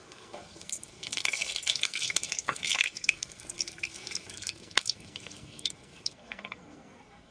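Hot mustard oil with nigella seeds sizzling and crackling in an aluminium karahi, stirred and then poured into a steel bowl, with one sharp metal clink about five seconds in.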